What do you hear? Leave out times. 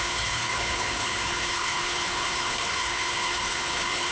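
Electric motors and plastic gearing of a Lego Technic sideloader forklift model whirring steadily as the mast sled travels sideways toward the load.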